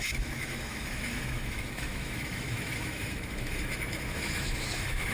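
Steady low rumble of a sportfishing boat's engines with water rushing past the hull and some wind on the microphone. There is a sharp click shortly after the start.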